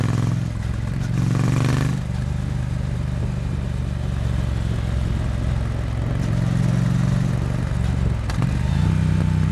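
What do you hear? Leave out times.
Triumph Bonneville T100's parallel-twin engine running under way, the exhaust note rising and dropping a few times with throttle and gear changes.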